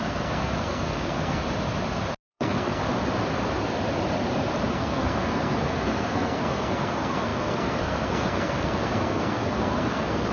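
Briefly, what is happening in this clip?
Mountain stream water running, a steady, even wash of noise.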